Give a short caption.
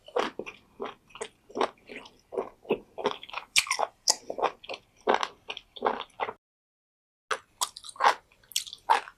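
Close-miked chewing of raw beef liver and omasum: wet, crunchy mouth sounds in quick succession.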